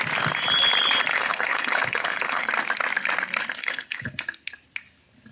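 A crowd applauding. The dense clapping thins out about three and a half seconds in, leaving a few last separate claps before it stops.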